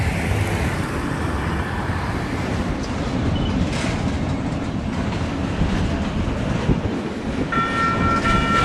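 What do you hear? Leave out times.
A train passing a grade crossing.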